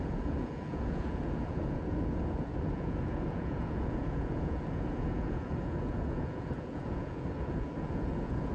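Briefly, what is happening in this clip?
Steady road and engine rumble of a car driving along a highway, heard from inside the cabin, with a thin steady tone above it.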